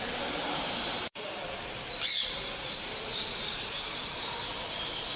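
A nanday conure gives one loud screech about two and a half seconds in, then softer high chirps follow over a steady background hiss.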